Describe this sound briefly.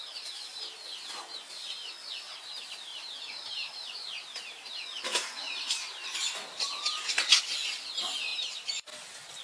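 Birds chirping: a steady run of quick, high, falling chirps, with a few lower, short rising calls now and then.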